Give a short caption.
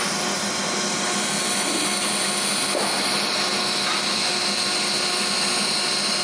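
TIG welding arc on a P11 chrome-moly steel pipe, running steadily with a hiss and an even hum during the root reinforcement pass at 160 amps.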